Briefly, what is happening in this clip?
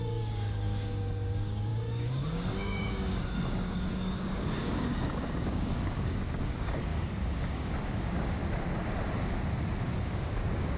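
Kawasaki jet ski engine running hard.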